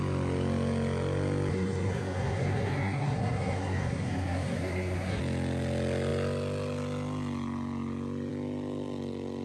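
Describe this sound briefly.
Polaris Sportsman 850 ATV's twin-cylinder engine held at high revs as it ploughs through a deep mud hole, the pitch sagging slowly as it bogs down.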